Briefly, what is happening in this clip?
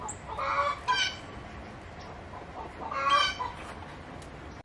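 Chickens calling.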